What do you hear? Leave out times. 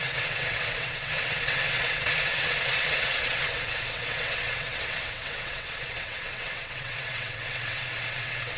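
Motorcycle on the move, recorded from the bike: a steady engine drone under constant wind and road rush, the engine note shifting a little now and then.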